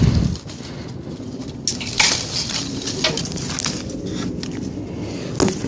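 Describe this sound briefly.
Hand pruning shears snipping thorns and twigs from a citrus tree.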